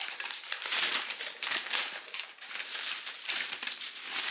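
White paper wrapping crinkling and crackling as it is handled and pulled open to unwrap a package, in a series of irregular loud rustles.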